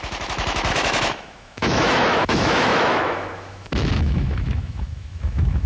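Battle gunfire: rapid machine-gun fire for about the first second, then a loud sustained blast of noise from about two seconds in, and heavy, low-pitched firing from about four seconds in.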